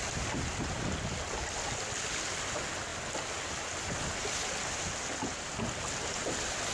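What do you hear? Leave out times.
Wind buffeting the microphone over choppy salt water, with small waves lapping and slapping in irregular short splashes.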